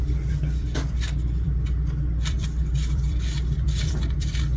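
Scattered small clicks and scrapes of a soldering-iron cable's round connector being fumbled into the port of a Metcal MX-500P power supply, over a steady low hum.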